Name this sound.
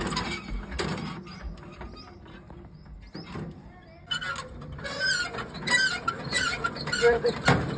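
hand-cranked engine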